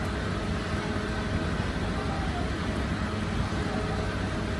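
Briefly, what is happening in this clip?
Steady, loud machine din of bakery equipment, an even continuous noise that is heaviest at the low end and never lets up.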